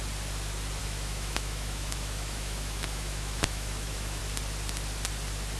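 Steady static hiss over a low hum, with a few faint clicks, the clearest just before three and a half seconds in.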